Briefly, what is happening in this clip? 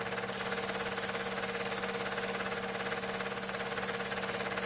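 Film projector running: a steady motor hum and mechanical whir that holds at an even level throughout.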